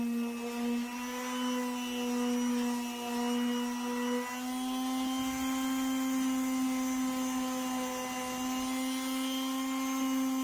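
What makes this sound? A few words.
orbital sander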